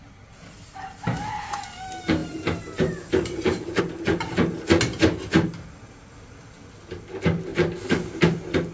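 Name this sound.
knocking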